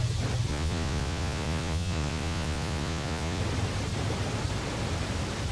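Steady outdoor background noise: an even hiss over a low rumble, with no distinct event standing out.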